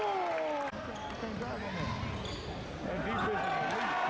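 Basketball being dribbled on a gym court, with voices in the hall. A sharp cut in the sound comes just before a second in.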